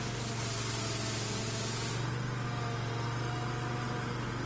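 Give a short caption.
Engine of a Ventrac SSV stand-on sidewalk snow vehicle running steadily under load while it clears snow.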